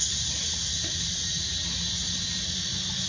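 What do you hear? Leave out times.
Steady high-pitched chorus of insects, a dense even drone.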